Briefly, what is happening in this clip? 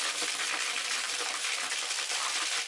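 Submersible arching fountain jet running, its stream of water spattering down as a steady crackling hiss.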